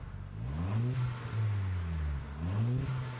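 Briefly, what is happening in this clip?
Stock exhaust of a Mk5 VW GTI's turbocharged 2.0-litre four-cylinder, recorded at the tailpipes.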